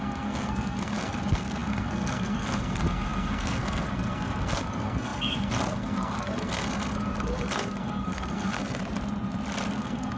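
A vehicle runs steadily while moving along a road: a constant low drone with a faint steady whine above it, broken by occasional light clicks and rattles.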